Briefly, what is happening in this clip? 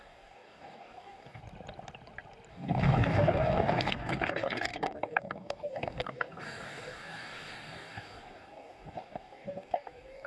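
Scuba diver breathing underwater through an open-circuit regulator.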